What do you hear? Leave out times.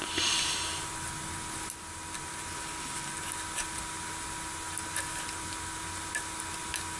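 Scattered small clicks and taps of a plastic rubber-band loom and its hook being handled as bands are moved onto the pegs.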